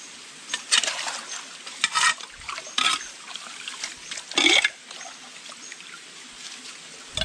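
Hands digging and scooping through shallow stream water, about five separate splashes over a faint trickle of water.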